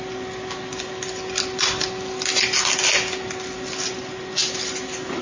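Protective plastic film being peeled off a red plastic panel: a run of crackles and rustles from about one to three seconds in, and a shorter one near the end. A faint steady hum runs underneath.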